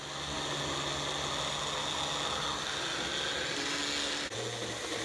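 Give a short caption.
Magic Bullet blender running, blending frozen fruit and water into a smoothie.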